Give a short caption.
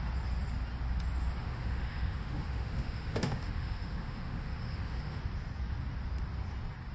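Steady outdoor background hiss with a few isolated sharp clicks of hand tools and a socket being handled.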